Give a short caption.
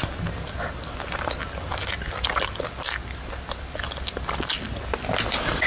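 Close-miked chewing of a pork-floss-coated pastry: soft crunches and sharp mouth clicks at irregular intervals.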